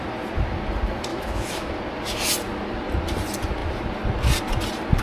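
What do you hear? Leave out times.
Large sheets of paper being handled and shifted on a cutting mat: brief rustles and a few light knocks on the bench, over a steady fan-like hum.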